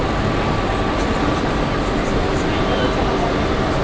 paris, gare de lyon, main hall, train platform
atmosphere at the station main hall, an announcement
cityscapes international: socail ambiences and topographic field recordings
13 October, 16:30